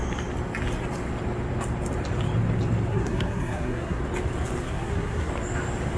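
Steady low outdoor rumble, with a faint steady hum underneath and a few faint clicks.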